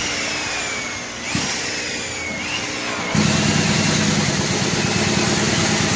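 Electric power-tool motors running steadily in a polishing shop, with a whine that dips and rises as if a tool is being loaded and eased off. The sound gets louder about three and a half seconds in.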